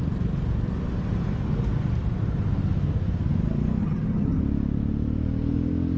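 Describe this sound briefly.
Road traffic.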